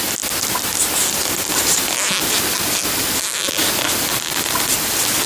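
Crochet hook and yarn worked close to the microphone: faint small clicks and scratches, with two short swishes about one and a half and three seconds in as yarn is drawn through the slip stitches.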